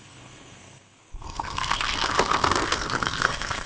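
Lassi poured from a carton into a glass, starting suddenly about a second in and running on as a loud splashing, gurgling fill.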